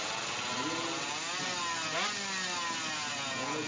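Two-stroke underbone drag bike engine revving at the start line, the throttle blipped so the pitch climbs to a peak about two seconds in, then falls, with another rise near the end.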